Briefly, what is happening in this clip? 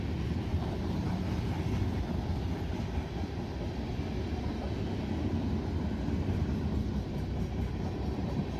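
Freight train cars rolling steadily past: the continuous rumble of steel wheels on the rails.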